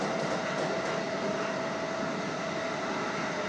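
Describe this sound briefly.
JR Hokkaido 711 series electric train running, heard from the driver's cab.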